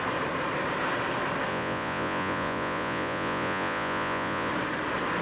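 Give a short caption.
Semi-truck diesel engine idling close by.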